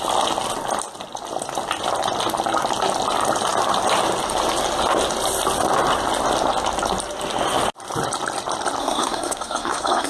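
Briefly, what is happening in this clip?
Pot of sheep bone curry boiling hard on the stove: a steady, busy bubbling of water and meat.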